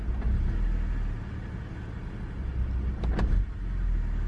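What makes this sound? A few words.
car engine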